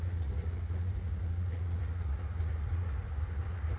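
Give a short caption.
NYS&W freight train going up a grade over a steel bridge.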